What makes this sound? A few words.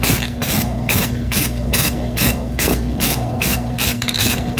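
spray paint can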